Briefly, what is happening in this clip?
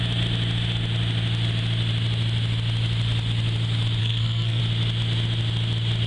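Bellanca Super Viking's single piston engine and propeller heard from inside the cabin in flight: a loud, steady drone with a deep low hum and airflow hiss over it, holding constant power throughout.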